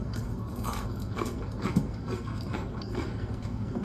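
Close-up chewing of crispy hash brown, a run of small irregular wet crunches and clicks with one sharper crunch about two seconds in.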